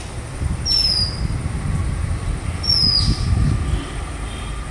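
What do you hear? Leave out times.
A songbird calls repeatedly.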